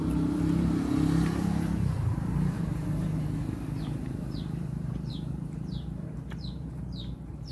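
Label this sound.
vehicle engine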